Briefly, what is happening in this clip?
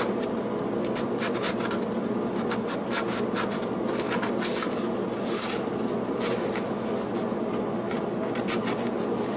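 A small brass locomotive connecting rod rubbed back and forth by hand on 600-grit wet-dry sandpaper, smoothing it flat.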